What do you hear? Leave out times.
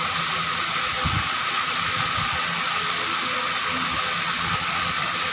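Steady background hum and hiss, with a few soft knocks now and then.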